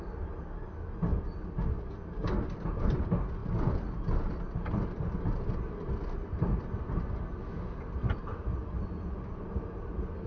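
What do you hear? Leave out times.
TW6000 tram running along the track: a steady low rumble.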